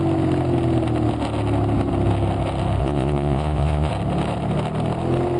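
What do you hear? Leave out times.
Ducati 848 Evo Corse SE's L-twin engine under hard acceleration.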